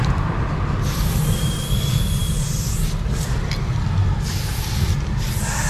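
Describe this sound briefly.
Graffiti paint being sprayed.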